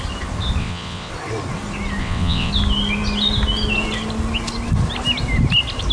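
Small birds chirping and twittering in quick, repeated short calls, busiest from about one and a half seconds in, over a low outdoor rumble. A faint steady low hum runs for a few seconds, and there is a dull thump about four and a half seconds in.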